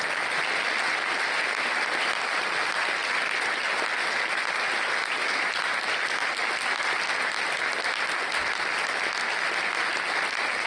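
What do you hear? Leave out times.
Audience applauding: dense, steady clapping that starts suddenly and keeps going.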